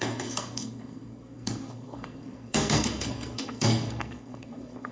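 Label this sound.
cooking pot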